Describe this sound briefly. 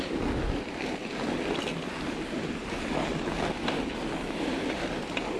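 A mountain bike on studded Schwalbe Ice Spiker tyres rolling over packed snow: a steady rushing tyre noise mixed with wind on the microphone, with occasional knocks and rattles from the bike over bumps.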